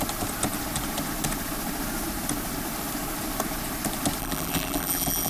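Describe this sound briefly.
Computer keyboard keys clicking irregularly as a password is typed, over a steady low background rumble.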